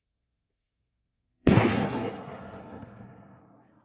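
A jumbo kwitis skyrocket bursting high in the air: a single sharp bang about one and a half seconds in, followed by a long rolling echo that fades away over about two seconds.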